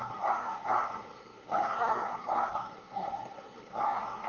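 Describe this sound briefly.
A dog barking, about ten barks in runs of two or three with short pauses between.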